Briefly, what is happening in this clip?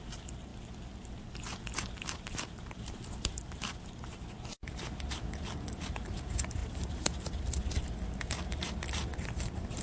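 Prairie dog biting and chewing a piece of Korean melon right at a lapel microphone clipped to it: many small sharp crunches and clicks of its teeth.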